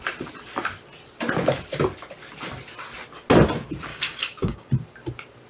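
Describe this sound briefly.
Kittens playing: scuffling paws and rustling of a fabric cat bed.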